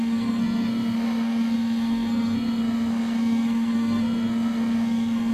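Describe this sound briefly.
A small machine's motor running with a steady, loud hum.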